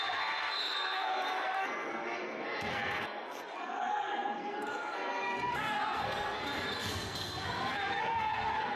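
Basketball game in play: a ball bouncing on the court and sneakers squeaking in short chirps, with players' and spectators' voices echoing around a large gym.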